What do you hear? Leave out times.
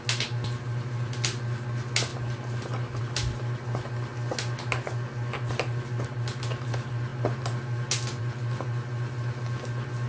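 Scattered clicks and taps of metal hardware as a tattoo armrest is assembled by hand: a screwdriver turning bolts on the steel mounting plate and a metal rod being fitted, with a couple of louder knocks. A steady low hum runs underneath.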